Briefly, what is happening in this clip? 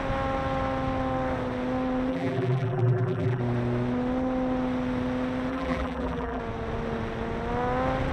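Electric motor and propeller of a ParkZone Stinson Reliant RC plane, heard from a camera on the plane.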